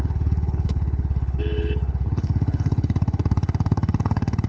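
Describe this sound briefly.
Royal Enfield Bullet's single-cylinder engine running under way at low speed, its note dipping a couple of times as the throttle eases. Three short horn beeps sound over it.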